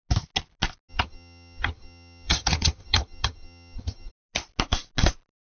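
A sheet of paper being folded in half and the crease pressed flat against a desk: short crackles and taps, some single and some in small clusters, with dead silence between them.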